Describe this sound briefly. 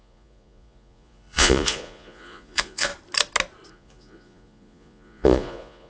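Single shots of .22 LR from a Browning A-Bolt bolt-action rifle.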